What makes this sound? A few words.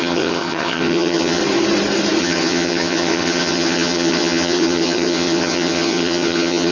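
hand mixer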